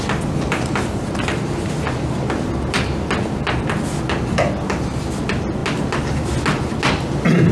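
Chalk tapping and scraping on a blackboard while words are written: a run of irregular sharp ticks. Near the end a short falling voice sound.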